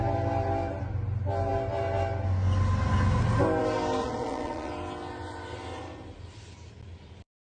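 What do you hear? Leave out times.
Approaching diesel locomotive sounding its multi-note air horn in a series of long and short blasts over a low engine rumble.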